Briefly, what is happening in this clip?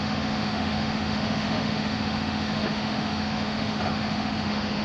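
Large wheel band saw running with a steady hum while its blade cuts wood pushed through by hand.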